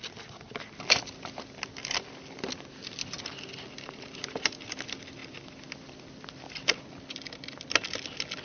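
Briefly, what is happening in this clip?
Irregular light clicks, taps and rustles of small hardware being handled: bolts, fender washers and nuts being fitted finger-tight through a plastic bandwheel shield, with the plastic shield knocking and scraping as it is moved.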